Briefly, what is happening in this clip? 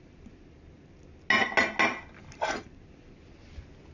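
An eating utensil clinking and scraping against a bowl as food is stirred and scooped.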